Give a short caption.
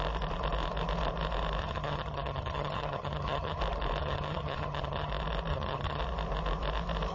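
Steady wind rushing over the microphone of a camera mounted on a road bike riding at speed, with a constant low rumble and the hum of tyres on the asphalt.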